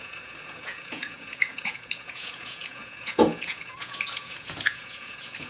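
A Morkie (Maltese–Yorkie cross) mother dog licking and chewing through a newborn puppy's umbilical cord with her teeth: irregular wet smacking and clicking, with one louder thump about halfway through.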